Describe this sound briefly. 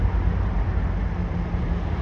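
Diesel-electric locomotive engine running steadily during switching moves.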